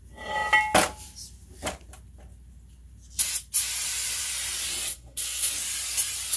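A few light metallic clinks, then an aerosol can of brake cleaner spraying onto a brake rotor: a short burst, then two long hissing sprays with a brief break between them.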